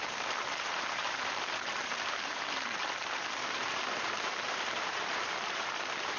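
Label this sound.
rain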